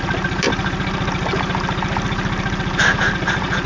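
Boat's outboard motor idling with a steady, evenly pulsing low chug. About two-thirds of a second in there is a single sharp click.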